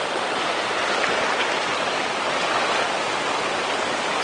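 Steady rush of fast river rapids, shallow water pouring over and around rocks.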